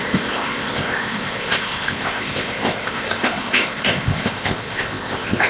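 Raw parrotfish pieces being handled and laid into a cooking pan: scattered soft knocks and clinks of fish, plate and pan, over a steady background hiss.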